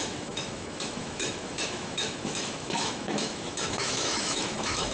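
Wooden pieces being handled and set down in a workshop: a few clattering knocks with a short ring about three seconds in, then lighter clinks. A steady light ticking, about two or three clicks a second, runs underneath.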